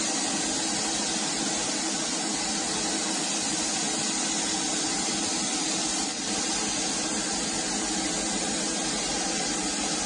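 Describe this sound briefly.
Steady hiss of compressed air and paint mist from a gravity-feed spray gun laying on paint, unbroken throughout, with a faint steady hum underneath.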